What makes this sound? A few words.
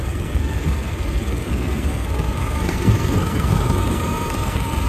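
RC car motor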